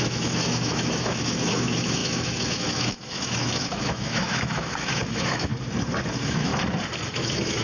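Pot of pasta and its hot cooking water being poured into a plastic colander in a stainless steel sink: a steady gushing splash of water, with a brief break about two and a half seconds in.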